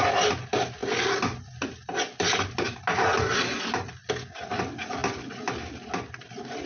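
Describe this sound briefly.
A spatula stirring a thick sauce in a granite-coated frying pan, with repeated scraping strokes against the pan, each broken off by a short pause.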